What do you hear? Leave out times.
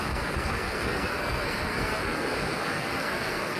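Fast mountain river rushing over rocks, a steady whitewater roar.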